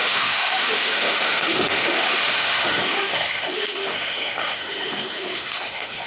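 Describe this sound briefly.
Onions, green chillies and curry leaves sizzling in hot oil in a kadai just after chopped tomato goes in, with a spatula scraping and knocking against the pan as it is stirred.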